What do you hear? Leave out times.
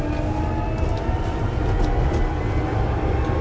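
Pickman low-speed electric truck driving: a heavy, steady low rumble of wind and tyres with a faint electric-motor whine slowly rising in pitch as it gathers speed.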